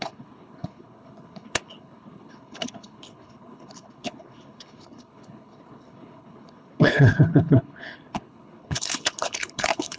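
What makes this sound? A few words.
card wrapper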